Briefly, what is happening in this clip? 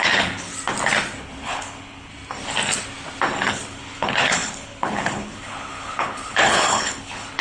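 A hammer crushing a plastic computer mouse.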